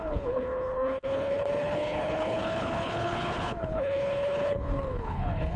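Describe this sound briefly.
Lotus Evora's 3.5-litre V6 through a sports-tuned exhaust, heard from inside the cabin and sped up, which raises its pitch.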